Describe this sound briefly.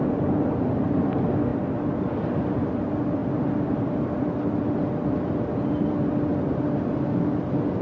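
Steady rumble of a car's engine and road noise heard from inside the moving car.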